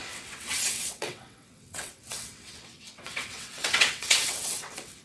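Cardboard record jackets and paper sleeves rustling and scraping as they are handled, in several short bursts, the longest and loudest about three and a half to four and a half seconds in.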